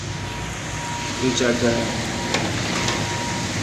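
Heavy rain pouring down, a dense steady hiss of rain on rooftops.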